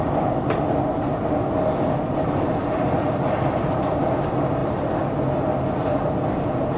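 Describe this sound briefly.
Long subway escalator running during a ride down: a steady mechanical rumble and hum from the drive and moving steps.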